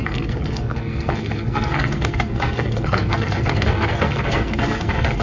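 Wooden spoon stirring thick chocolate frosting in a plastic bowl: repeated short scrapes and clicks of the spoon against the bowl, over a steady low hum.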